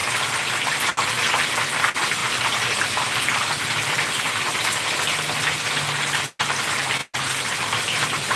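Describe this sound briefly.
Food sizzling and crackling steadily in a frying pan on the stove.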